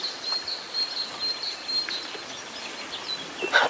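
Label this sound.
ambience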